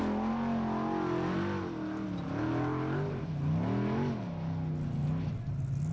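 Formula Offroad buggy's engine revving hard on a steep sand-hill climb, the revs rising and falling again and again as the tyres spin and throw sand.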